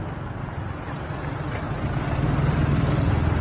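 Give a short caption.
Road traffic going by: a steady low engine hum that swells and fades several times as motorbikes and other vehicles pass.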